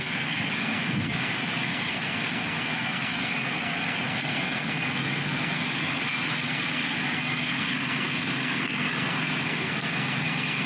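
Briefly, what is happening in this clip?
Steady hum of heavy vehicle engines, fire trucks running with traffic behind.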